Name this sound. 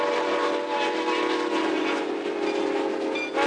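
steam train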